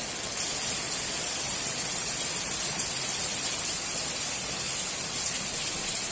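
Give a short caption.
Steady rain falling on wet pavement, an even hiss that neither builds nor fades.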